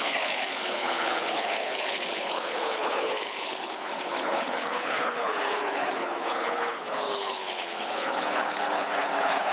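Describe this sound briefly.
A field of late model stock cars running at race speed, several V8 engines at once. Their pitch rises and falls over and over as cars come by and move away.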